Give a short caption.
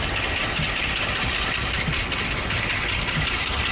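Class M10 diesel locomotive's engine running steadily as it hauls the train slowly out of the station, under a rapid, constant clatter.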